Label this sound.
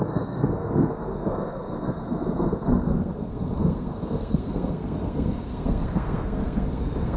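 thunder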